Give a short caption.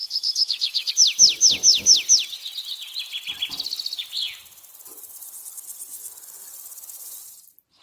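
Budgerigars chirping in fast, trilling runs of repeated high notes, coming in bursts.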